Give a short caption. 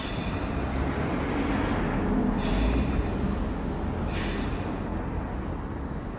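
Hakodate city tram car 9602, a 9600-series low-floor car, rolling slowly over curved depot track with a steady rumble.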